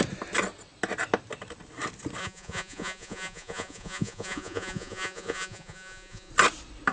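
Metal tubular spark-plug wrench clicking and scraping against a chainsaw's plug and housing as the spark plug is fitted and screwed in, in irregular small clicks with a sharper click just after the start and another near the end.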